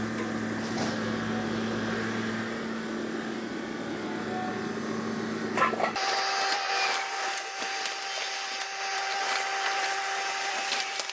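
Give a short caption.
Yanmar mini excavator working a hydraulic crusher attachment through brick and tiled masonry walls: crackling, grinding crunches of breaking masonry over the steady hum of the engine and hydraulics.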